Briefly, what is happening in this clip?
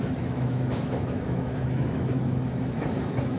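Train running, heard from aboard a carriage: a steady rumble with a low drone and occasional clicks from the rails.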